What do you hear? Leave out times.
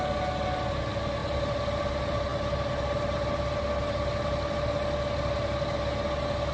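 Diesel engine of a Herzog rail-delivery train running steadily, with a steady high whine over a low rumble.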